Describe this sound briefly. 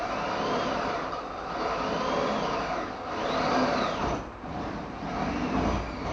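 Tools being handled on a wooden workbench.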